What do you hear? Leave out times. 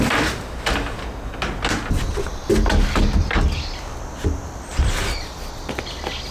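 Knocks and clatter of plastic appliance filters and parts being set down and handled on a wooden table, loudest in the later half. Birds chirp faintly in the background.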